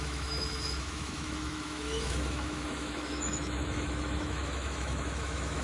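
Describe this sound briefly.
Small crawler bulldozer's diesel engine running steadily under load as the blade pushes dirt and a small tree over a bank, its pitch rising briefly a few times.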